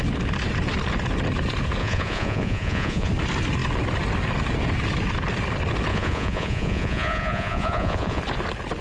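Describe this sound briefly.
Wind on the microphone and the steady rumble of a Trek Farley 7 fat bike's tyres rolling over a stony trail while riding.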